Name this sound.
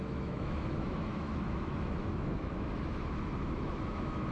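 tractor engine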